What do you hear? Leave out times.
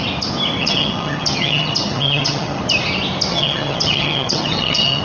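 Outdoor summer ambience.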